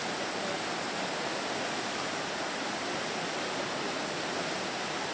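The Verdon river rushing over rocky rapids, a steady, even wash of white water that cuts off suddenly near the end.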